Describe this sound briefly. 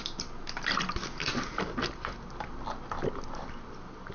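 A scatter of small, irregular clicks and ticks close to the microphone, with no speech.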